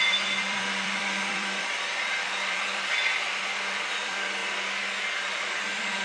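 TT-scale model coal train running on its track: a steady motor hum with the rolling rattle of the wheels and Tillig Falls wagons. It is a little louder in the first half-second as the wagons pass close, then settles to an even level as the train runs to the far side.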